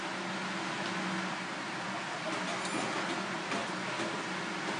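Steady roar of a busy stove under a wok of mushroom broth at a rolling boil, with a low hum running beneath it. There are a couple of light clicks of a utensil against the pan about three seconds in.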